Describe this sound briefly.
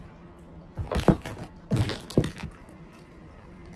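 Eating and handling noises close to the microphone.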